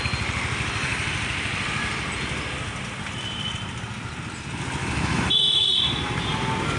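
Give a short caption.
Road traffic noise with vehicle horns tooting.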